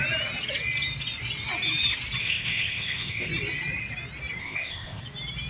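Dawn chorus: many birds chirping and twittering at once, faint, with quick overlapping calls that rise and fall in pitch.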